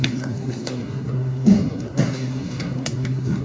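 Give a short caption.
Someone eating nachos: tortilla chips being chewed, and a plastic fork picking through chips, steak and peppers in a foam takeout box, making scattered light clicks and crackles. A steady low hum runs underneath.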